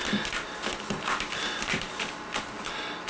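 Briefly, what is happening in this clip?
Fingertips dabbing and tapping paint onto a canvas laid flat on a table.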